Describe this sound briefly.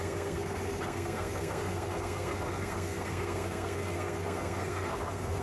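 Outboard motor running steadily under way, driving a small boat, with the wash of water along the hull.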